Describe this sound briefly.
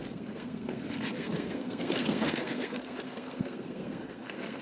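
Mountain bike descending fast on a loose dry dirt trail: tyres rolling and crunching over dirt, stones and dry leaves.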